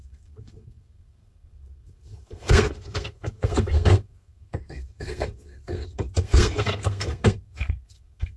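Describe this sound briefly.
Weaving on an 8-shaft floor loom: wooden boat shuttles thrown and caught and the wooden beater knocking each weft pick into the cloth. Groups of knocks and clatter come with short quiet pauses between them, as the weaver alternates a lavender pattern shuttle with a white cotton tabby shuttle.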